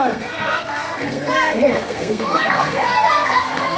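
Many children talking and calling out over one another, several high voices at once.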